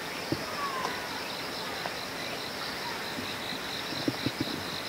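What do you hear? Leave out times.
Steady high-pitched chorus of insects, a fast pulsing buzz.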